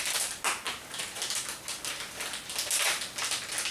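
A gummy-candy packet crinkling as it is handled and opened: irregular crackly rustles that die away near the end.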